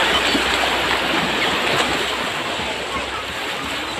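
Steady rush of flowing water, like a stream, slowly getting a little quieter.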